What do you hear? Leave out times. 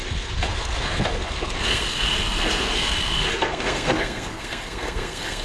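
Cyclocross bike rolling fast over bumpy grass, with a steady rumble of wind buffeting the camera microphone and frequent rattles and knocks from the bike as it jolts over the ground.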